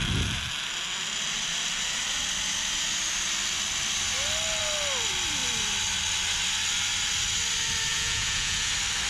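Zipline trolley's pulley wheels running along the steel cable: a steady whirring hiss throughout, with a low thump just at the start and a brief rising-then-falling tone about halfway through.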